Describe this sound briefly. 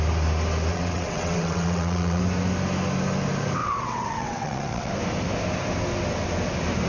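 Turbo-diesel engine of a VW 210 bus pulling under load, heard from inside the cabin, with a turbocharger fitted with a 'pente' to make it whistle.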